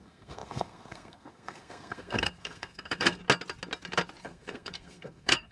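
A folding camp table being set up: the wooden slats of its top and its metal legs clicking and knocking together, busiest in the middle, with one sharp snap about five and a half seconds in.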